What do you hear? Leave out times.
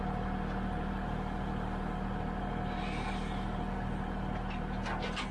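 Kubota L3901 compact tractor's diesel engine running steadily while its front loader and grapple carry an oak log.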